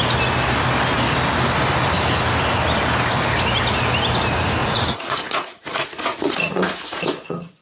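Outdoor ambience: birds chirping over a steady background noise with a low hum. About five seconds in it cuts off abruptly to a few scattered clicks and knocks.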